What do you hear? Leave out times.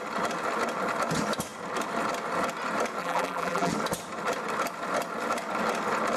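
1914 Economy Model D hit-and-miss engine running with its flat belt turning on the pulley: a steady, loud, rapid clatter of sharp mechanical clicks.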